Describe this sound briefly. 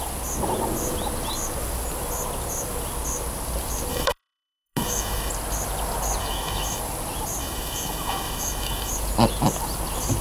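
Muscovy ducks feeding on plums on grass.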